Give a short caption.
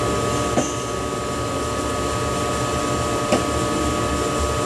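Steady hum inside the driver's cab of an ICE high-speed train: a low rumble under a constant high whine from the cab equipment, with three short clicks spread through it.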